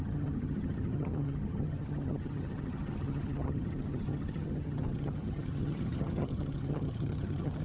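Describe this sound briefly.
Motorcycle on the move: a steady, loud engine drone and low rumble that holds even, without a break.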